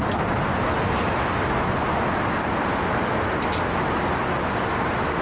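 Steady road traffic noise, a constant low rumble with no single vehicle standing out, with a brief faint high tick about three and a half seconds in.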